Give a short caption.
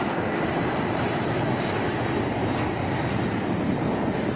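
Boeing 767-300ER freighter's twin jet engines at takeoff thrust during the takeoff roll: a steady loud rush with a thin whine that sinks slightly in pitch as the aircraft passes.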